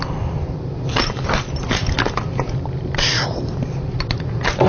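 Prop guns being handled: scattered sharp clicks and knocks, irregularly spaced, with a louder knock near the end.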